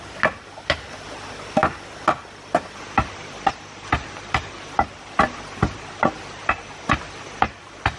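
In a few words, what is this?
knife chopping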